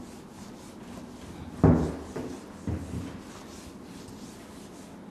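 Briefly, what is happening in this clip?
Wooden-backed whiteboard duster rubbing across a whiteboard, erasing marker writing, with a few soft knocks.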